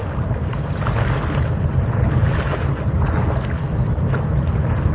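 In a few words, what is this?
wind and water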